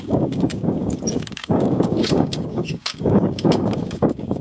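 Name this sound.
construction work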